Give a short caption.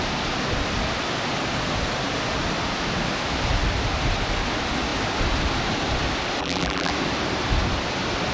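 Waterfall close by: a loud, steady rush of falling water.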